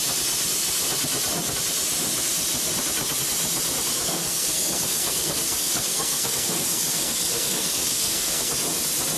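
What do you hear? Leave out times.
Steam locomotive running, heard from inside its cab: a steady mix of steam hiss and wheel and rail noise.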